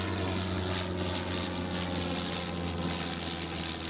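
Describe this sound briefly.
Sopwith Snipe biplane's rotary engine and propeller droning steadily in flight.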